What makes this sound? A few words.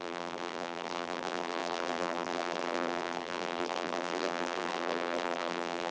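water waves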